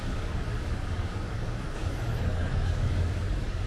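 A low, steady rumble of vehicle traffic, in outdoor street noise.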